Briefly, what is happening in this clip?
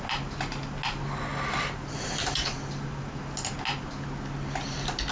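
Scattered computer keyboard keystrokes and mouse clicks, some in quick pairs, over a steady low hum.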